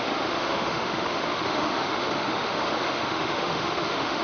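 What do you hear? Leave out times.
Outrigger fishing boat's engine running steadily, mixed with the wash of surf.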